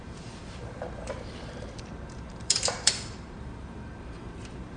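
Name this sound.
socket wrench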